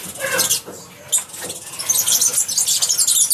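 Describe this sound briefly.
A paintbrush scrubs a waterproofing coat onto a concrete slab in quick strokes.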